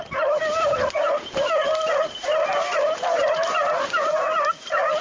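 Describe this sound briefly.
A pack of beagles baying on a running rabbit: hounds giving tongue almost without a break, their voices overlapping, with a few short pauses.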